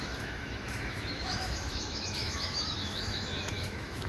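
Steady background hiss with a bird chirping in a quick series of short calls in the middle, and one sharp click just before the end.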